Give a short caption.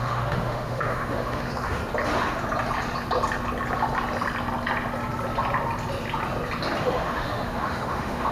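Water trickling and dripping from a small courtyard wall fountain, a steady patter of many small splashes.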